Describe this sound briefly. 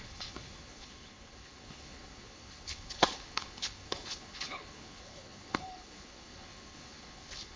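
A few sharp pops of a tennis ball being struck or bounced on a hard court.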